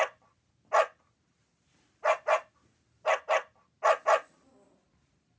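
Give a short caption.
A dog barking: about ten short, sharp barks, singly and in quick pairs.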